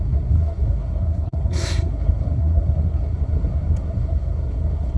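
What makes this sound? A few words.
car interior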